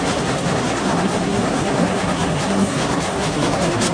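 Paintbrush loaded with oil paint scrubbing and dabbing against a canvas: a quick run of short, scratchy strokes.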